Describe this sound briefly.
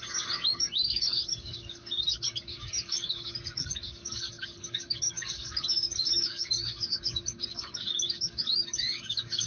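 Canaries chirping: a steady stream of high, rapid cheeps with no pause, over a faint steady hum.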